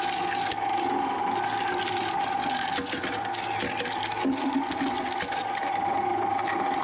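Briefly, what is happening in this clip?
Twin-shaft shredder running, its electric drive giving a steady high whine as the toothed cutter shafts turn on network cable.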